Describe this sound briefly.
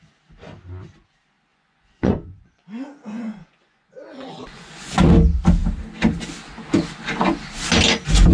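Wooden knocks and thuds of 2x4 lumber being handled and knocked into the stud framing of a plywood chicken coop.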